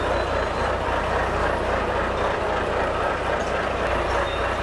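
Engine of a lorry carrying crated chickens, running steadily with a low hum as it rolls slowly past at walking pace.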